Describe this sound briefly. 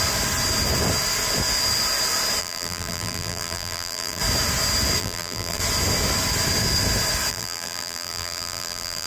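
Standing steam locomotive, Pennsylvania Railroad 0-6-0 switcher No. 643, hissing steadily with a high, steady whine over a low, uneven rumble.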